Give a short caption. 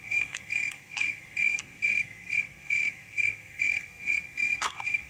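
Cricket-like insect chirping.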